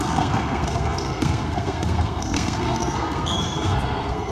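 Basketball being dribbled on a hardwood gym floor during play. Sneakers squeak briefly several times, and spectators chatter in the echoing gym.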